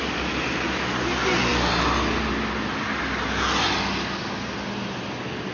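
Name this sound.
bus horn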